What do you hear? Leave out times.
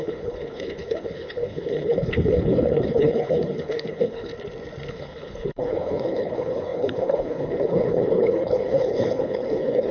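Underwater sound picked up through a dive camera's housing.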